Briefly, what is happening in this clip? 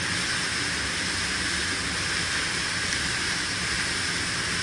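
Steady, even hiss with no other clear sound.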